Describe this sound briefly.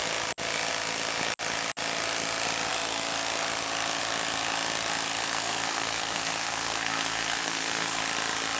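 Milwaukee M18 Fuel half-inch Stubby impact wrench hammering steadily under heavy load as it drives a 10-inch lag screw into dense wood.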